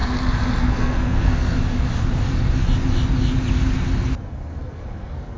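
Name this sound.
RC plane motor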